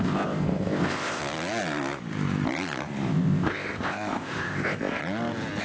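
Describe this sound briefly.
Kawasaki motocross bike's engine revving up and dropping off again and again as it is ridden over supercross jumps and through turns.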